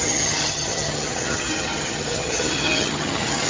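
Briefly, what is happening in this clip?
Double-stack intermodal well cars rolling past at close range: a steady, loud rumble of steel wheels on rail, with squealing from the wheels.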